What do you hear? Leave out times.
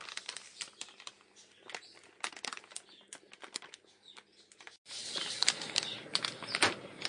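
Plastic packaging bag crinkling and rustling in the hands, with scattered crackles, as flour and cornmeal are tipped into a plastic bowl.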